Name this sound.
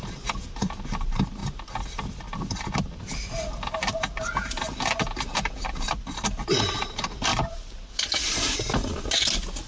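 hand work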